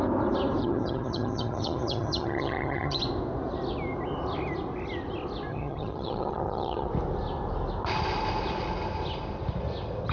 Pestalozzistraße, Berlin, Germany - Pankow Soundwalks anniversary in Covid-19 times: Extract 4 Nightingales and footballs striking the fence
Extract 4: Nightingales, footballs striking the fence. The 5 Pankow Soundwalks project took place during spring 2019 and April 27 2020 was the first anniversary. In celebration I walked the same route starting at Pankow S&U Bahnhof at the same time. The coronavirus lockdown has made significant changes to the soundscape. Almost no planes are flying (this route is directly under the flight path into Tegel Airport), the traffic is reduced, although not by so much, and the children's playgrounds are closed. All important sounds in this area. The walk was recorded and there are six extracts on the aporee soundmap.